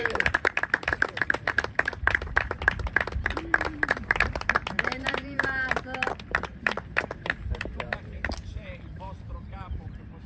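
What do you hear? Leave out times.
A group of people applauding, with voices talking and calling out over the clapping.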